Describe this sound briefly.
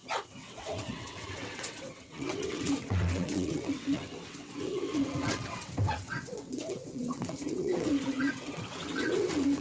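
Mandarin ducks giving soft, short repeated calls on and off.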